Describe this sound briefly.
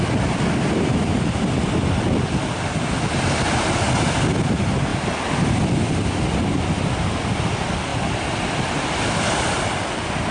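Sea surf on a sandy beach.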